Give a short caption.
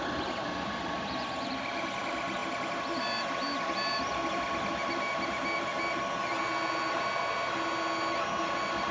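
Creality Ender-3 3D printer running a print: a steady hum from its cooling fans, with the stepper motors' whine shifting in pitch as the print head moves.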